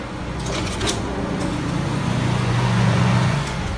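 Electric motor of an ETON ET-Q7 automatic cup sealing machine running through a sealing cycle: a low hum that swells and then stops shortly before the end, with a few light clicks in the first second and a half.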